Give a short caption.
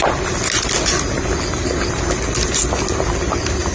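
Pot of bamboo-shoot curry boiling steadily, with a few sharp metal clicks from a ladle against a wire strainer.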